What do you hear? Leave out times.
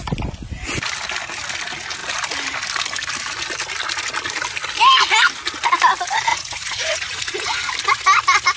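Water pouring from a garden hose into a plastic wading pool, a steady trickle and splash.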